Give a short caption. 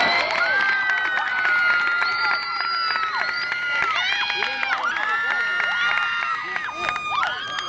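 Crowd of spectators cheering and shouting, many voices at once. It breaks out suddenly and stays loud throughout.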